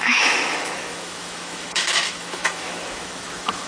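A short hissing breath close to the microphone about a quarter second in, followed by a few light clicks of plastic LEGO pieces being handled.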